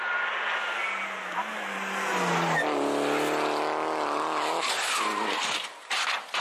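Rally car engine approaching at high revs, its pitch climbing, then loud and steady as the car slides through a hairpin, cutting off about four and a half seconds in as the driver lifts. A few sharp cracks follow near the end.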